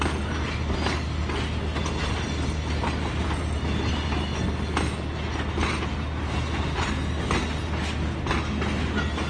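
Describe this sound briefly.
Passenger train rolling slowly into the station, its wheels clicking and clanking over rail joints again and again above a steady low rumble.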